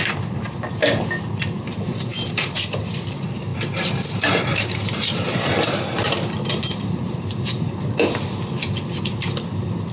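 Alka-Seltzer tablets being torn out of their foil packets and dropped into glass flasks: irregular crinkles, clicks and light clinks.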